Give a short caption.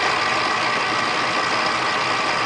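Mini lathe running steadily, its motor and gear train whining, while the cutting tool faces off a 6061 aluminium pulley blank.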